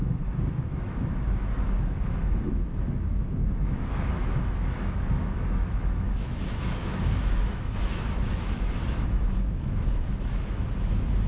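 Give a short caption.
Heavy thunderstorm rain pelting a moving car's windshield and body, heard from inside the cabin with wind buffeting.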